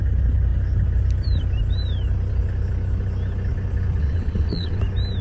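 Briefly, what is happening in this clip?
Safari vehicle engine idling with wind rumbling on the microphone.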